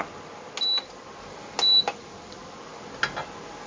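Two short, high beeps about a second apart from an induction cooktop's touch control panel as its setting is pressed.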